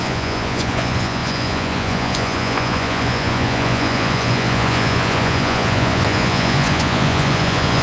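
Road traffic noise: a steady low rumble of passing vehicles that grows slightly louder toward the end, with a faint steady high whine over it.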